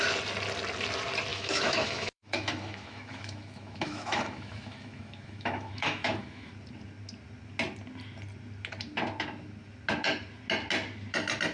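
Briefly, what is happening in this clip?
A knife chopping fresh coriander leaves in a steel bowl, heard as sparse clicks over a steady low hum.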